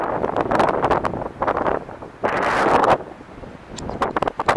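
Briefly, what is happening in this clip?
Wind buffeting the camera's microphone in uneven gusts, with scattered clicks.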